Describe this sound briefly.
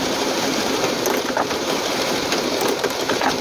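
Benchtop drill press motor running steadily while the bit bores into the hardwood rocker, with scattered sharp clicks.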